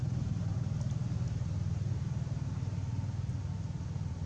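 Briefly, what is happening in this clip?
Steady low outdoor rumble, like distant traffic or wind on the microphone.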